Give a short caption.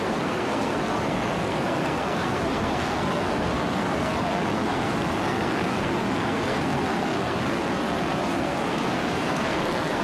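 Breaking sea surf, a steady loud roar that overloads the microphone, with indistinct voices mixed in.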